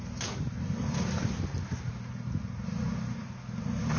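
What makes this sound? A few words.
SUV engine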